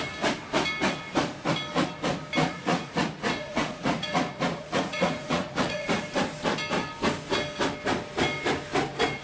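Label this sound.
steam locomotive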